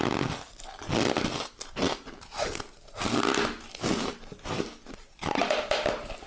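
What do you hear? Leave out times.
Close-miked biting and crunching of a matcha-powder-coated ice block, one bite after another with chewing in between.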